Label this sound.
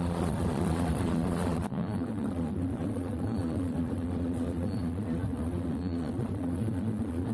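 boat engine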